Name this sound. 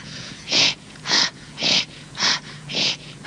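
throat breathing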